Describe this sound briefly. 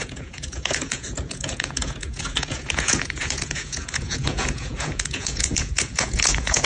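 Scissors snipping through a foil trading-card booster pack, with crackling and crinkling of the foil wrapper as it is cut and opened, in clusters of sharp rustles.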